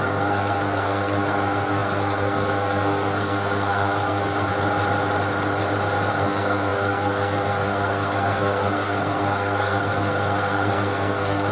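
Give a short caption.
Myford lathe running steadily, its spindle turning an edge finder: an even motor hum with no change in pitch or level.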